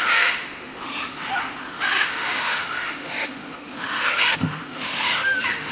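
A flock of scarlet and blue-and-yellow macaws squawking, harsh calls coming about every second and overlapping, over a steady high-pitched hum.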